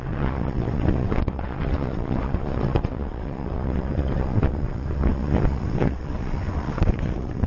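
Wind buffeting a helmet-mounted camera microphone on a moving motorcycle: a gusty low rumble, with road and engine noise under it.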